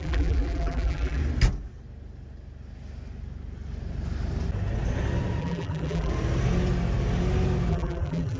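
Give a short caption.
LS XU6150 tractor's diesel engine running at idle, with a few knocks as the cab is entered.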